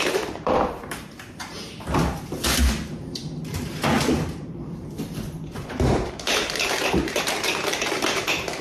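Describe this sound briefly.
Shaker bottle being shaken hard with ice cubes, milk and protein powder inside: a fast, continuous rattle of ice against the bottle, with louder single knocks scattered through.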